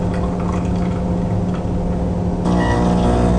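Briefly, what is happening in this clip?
DeLonghi EC860 espresso machine's vibratory pump humming steadily as it pushes water through the portafilter and a shot pours into the glass.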